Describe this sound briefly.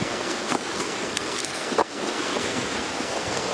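Shallow creek water rushing steadily over rocks, close by, with a few sharp clacks of loose stones underfoot.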